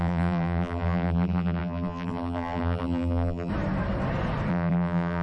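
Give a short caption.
Subaru WRX STI's turbocharged EJ20 flat-four engine running hard under load on a track lap, heard inside the cabin, its pitch rising and shifting with the throttle.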